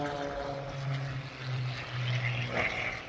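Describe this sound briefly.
Propeller airplane flying past.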